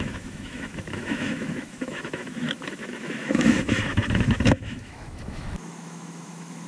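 Rustling, bumping handling noise on an action camera's microphone, loudest just before the middle, with a sharp knock about four and a half seconds in. About six seconds in it changes abruptly to a steady low hum.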